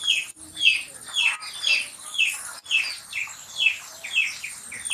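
A bird calling over and over: a short chirp that falls in pitch, repeated about twice a second.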